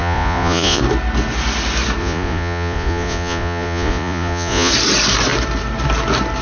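Packing tape being pulled and torn off a cardboard shipping box as it is opened: a short rip about half a second in, then a longer tearing rasp about four and a half seconds in, with a click near the end as the flap comes free.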